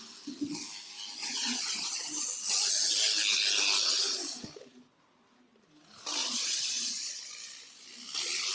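N-gauge model train running on its track, a rushing whir of motor and wheels that swells loud as it passes close, falls almost silent for about a second just past the middle, then comes back.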